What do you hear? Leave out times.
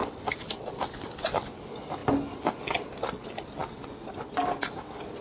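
Close-miked chewing and crunching of a mouthful of grilled pork belly, pen shell adductor and aged kimchi.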